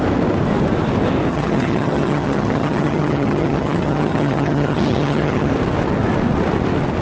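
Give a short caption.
Steady rumbling wind noise on the microphone, with indistinct voices in the background.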